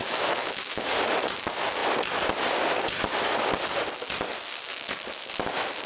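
Epic Fireworks Crescendo single-ignition barrage cake firing: a steady run of sharp shots and bursts, about one or two a second, over continuous crackling.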